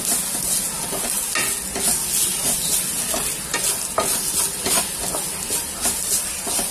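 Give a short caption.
Wooden spatula stirring grated coconut frying in ghee in a non-stick pan: irregular scrapes and taps of the spatula against the pan over a steady, soft sizzle. The coconut is being roasted toward brown.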